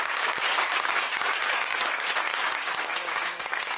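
Audience applauding at the end of a spoken word performance, the clapping slowly dying down toward the end.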